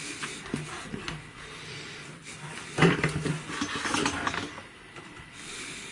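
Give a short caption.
Cardboard pattern pieces being handled and pressed into place in a felt-lined wooden case: scattered light taps, scrapes and rustles.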